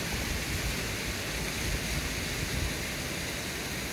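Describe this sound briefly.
Wind blowing over a phone's microphone: a steady hiss with irregular low buffeting gusts.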